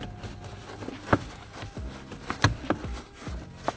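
Handling noises as a shifter boot is worked down over the gear lever: a handful of irregular light clicks and knocks from the boot and plastic console trim, loudest around one and a half and two and a half seconds in.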